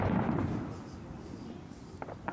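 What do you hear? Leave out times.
Aerial fireworks display going off at a distance.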